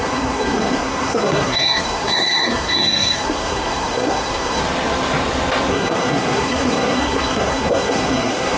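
An electric cooktop's control panel beeps three times a little over a second in, one short beep then two longer ones. Around the beeps, a steady hum runs underneath, with scattered light taps and scrapes of a spatula in a glass pan.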